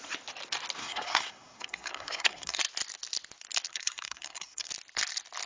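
Foil wrapper of a trading-card pack crinkling and tearing as it is opened by hand, with a few scattered rustles at first, then a dense run of crackles from about one and a half seconds in.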